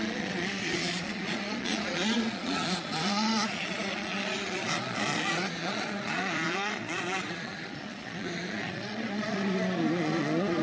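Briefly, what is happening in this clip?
Several motocross bikes revving and changing pitch as they race around a dirt track, the engine notes rising and falling over one another as riders open and close the throttle through the corners and jumps.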